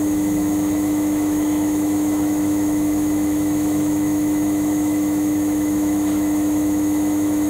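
Steady electrical hum: one constant low tone with fainter, higher steady tones above it and a light hiss, and no other sound standing out.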